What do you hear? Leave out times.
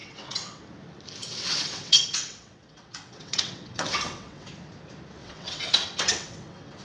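Irregular metallic clinks and scrapes of hand tools and screws against the stove's sheet-metal body and wire mesh, as the mesh is screwed onto the stove.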